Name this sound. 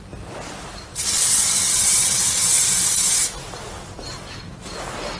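spray can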